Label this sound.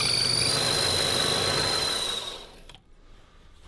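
lathe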